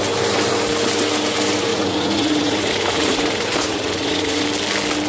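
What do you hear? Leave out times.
Bissell CleanView upright vacuum running steadily on carpet.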